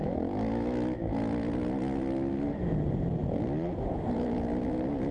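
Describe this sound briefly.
Motocross bike engine heard from on board, revving up and dropping back over and over as the bike accelerates, changes gear and slows on a dirt track.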